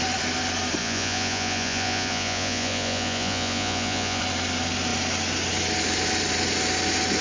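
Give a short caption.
Homemade bandsaw mill running steadily, its band blade cutting along a long spruce log, with a constant machine hum and steady whine.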